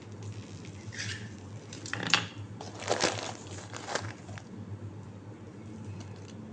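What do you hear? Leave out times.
A metal spoon and kitchen utensils clinking and scraping against a small metal frying pan on a stove, in scattered knocks and clinks over a steady low hum.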